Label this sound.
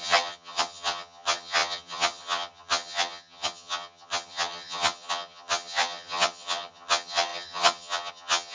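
handloom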